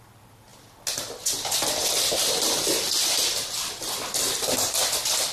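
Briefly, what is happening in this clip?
Dogs moving about.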